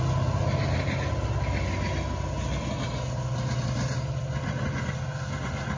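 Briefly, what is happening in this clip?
Canadian Pacific diesel-electric locomotive at the rear of a freight train passing, its engine's steady low drone mixed with train running noise.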